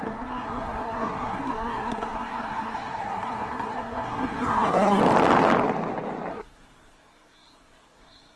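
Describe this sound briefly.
BMW 6 Series Coupé (F13) driving through a tunnel toward and past the camera.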